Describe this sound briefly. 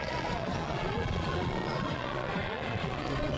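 Volleyball rally in a large indoor hall: the ball being struck by players' hands and arms.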